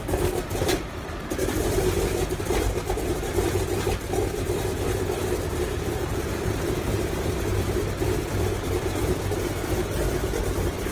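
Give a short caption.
Antonov An-2's nine-cylinder Shvetsov ASh-62 radial engine catching on a cold start and running.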